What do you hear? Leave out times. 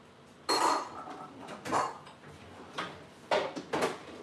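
Bowls and dishes clinking and clattering as they are handled and set down, a string of separate sharp knocks with short ringing.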